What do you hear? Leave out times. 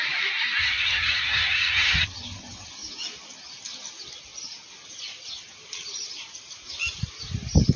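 Birds chirping in the background.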